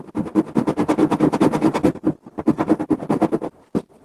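Wax crayon coloring on paper: rapid back-and-forth strokes at about ten a second, with a short pause a little past halfway, stopping shortly before the end.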